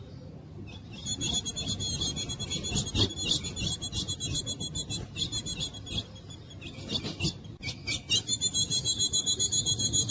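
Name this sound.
grosbeak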